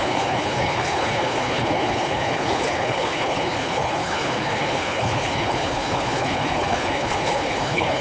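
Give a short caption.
Freightliner freight train of empty flat container wagons running past on the rails.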